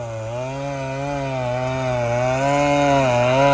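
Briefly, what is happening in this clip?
Chainsaw engine running at part throttle.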